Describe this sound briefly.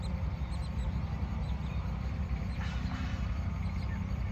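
Small birds chirping.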